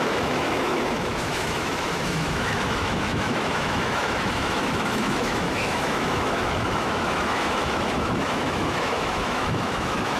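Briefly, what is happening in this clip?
Electric-hauled intermodal freight train passing through a station. The locomotive approaches with a steady whine, growing louder.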